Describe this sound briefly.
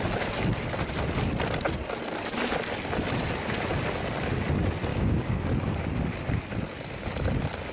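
Mountain bike riding along a trail: wind buffeting the camera microphone over the rolling noise of tyres on dirt, with scattered knocks and rattles from the bike.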